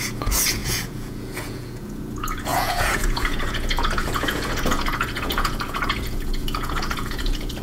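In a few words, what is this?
brush rinsing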